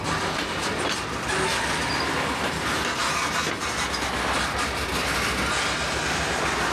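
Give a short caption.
Freight train's covered hopper cars rolling past, steel wheels clacking over the rail joints in a steady run of clicks over a continuous rumble.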